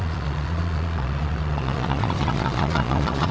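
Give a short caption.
Kenworth T800's Cat C15 diesel running steadily, heard from inside the cab.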